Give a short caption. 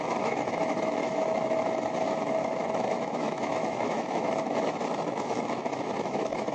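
0 Series Shinkansen running at speed through a tunnel, heard from inside the passenger car.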